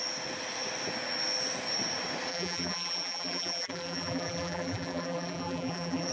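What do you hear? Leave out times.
Steady mechanical drone mixed with outdoor noise.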